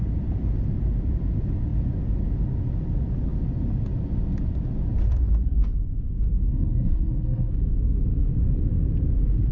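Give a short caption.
Cabin noise of an Airbus A321-200 on landing: a steady low rumble of its IAE V2500 engines and airflow.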